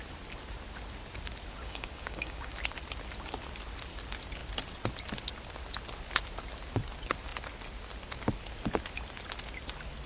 Utena, Lithuania, raindrops on swamp
cold and rain at the local swamp. water drops are falling on partly melted ice. unfortunatelly, I had no better mic to record than this smallest Instamic recording device